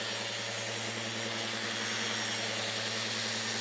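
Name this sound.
power tool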